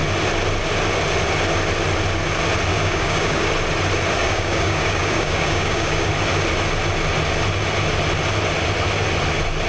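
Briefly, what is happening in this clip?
Wind rushing over a camera mounted outside a 2013 McLaren MP4-12C Spider, with road noise and the car's twin-turbo V8 running steadily underneath as it cruises.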